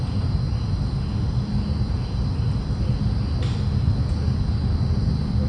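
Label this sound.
golf club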